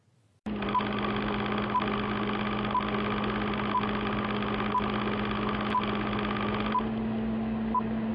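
Film-projector running sound, a steady mechanical whirr, with a short high beep once every second, as in a film-leader countdown. It starts about half a second in after a few faint clicks.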